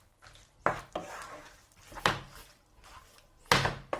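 Spaghetti being tossed with metal tongs in a frying pan: three sharp knocks against the pan, spaced about a second and a half apart, with soft stirring and squelching between them.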